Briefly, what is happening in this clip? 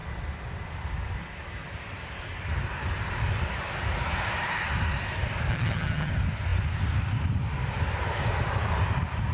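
A-10 Warthog's twin General Electric TF34 turbofan engines running as the jet taxis, a steady high whine over a low rumble.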